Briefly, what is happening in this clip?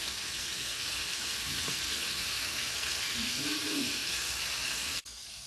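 T-bone steak sizzling steadily in hot olive oil in a cast iron skillet over high heat, its freshly flipped side searing.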